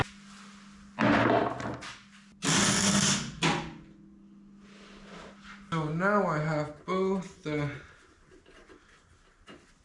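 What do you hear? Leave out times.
Steel gear-linkage parts being handled and fitted, giving a scatter of sharp metallic knocks and taps.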